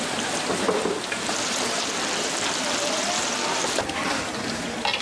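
Battered fritters deep-frying in a large wok of hot oil: a dense, steady sizzle and crackle. Two brief sharp clicks break through, about a second in and again near the end.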